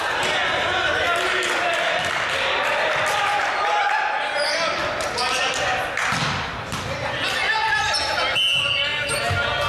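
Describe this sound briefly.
Indoor volleyball play echoing in a large gym: players' voices and calls, repeated sharp hits of the ball, and short high squeaks of sneakers on the hardwood floor.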